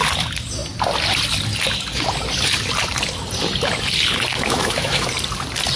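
Shallow swamp water sloshing and splashing irregularly as hands grope and dig in it, with water trickling and dripping off a gloved hand.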